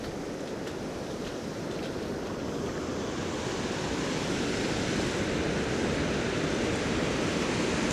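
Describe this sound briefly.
Surf breaking and washing up a sandy beach, with wind buffeting the microphone.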